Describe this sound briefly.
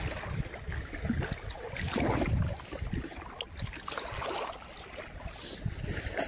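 Small waves lapping and washing on a stony shoreline.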